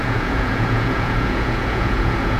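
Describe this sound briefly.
Small electric ceramic space heater running just after being switched on: its fan blowing a faint, steady whoosh with a low hum.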